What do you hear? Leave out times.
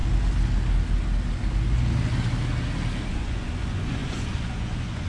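A motor vehicle passing close on a wet street.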